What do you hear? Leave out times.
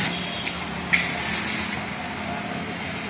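Pressure washer spraying in hissing bursts.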